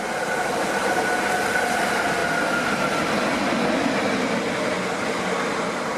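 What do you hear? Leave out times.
Train passing through the station.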